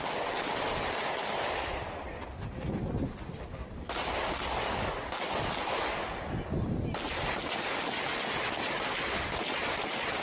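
Rapid strings of shots from compensated Open-division race pistols, several shots a second, loud through most of the stretch, with a quieter lull about two to four seconds in.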